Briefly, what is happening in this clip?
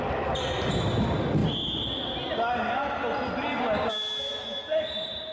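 Basketball game in an echoing gym: the ball bounces on the wooden court and shoes squeak, with players and spectators calling out.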